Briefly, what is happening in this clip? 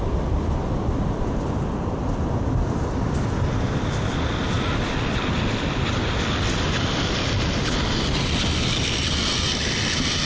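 Radio-controlled truck running over hard beach sand with a camera mounted on its chassis.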